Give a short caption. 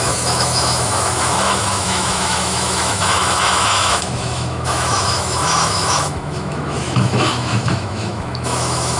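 Airbrush hissing as it sprays thinned paint.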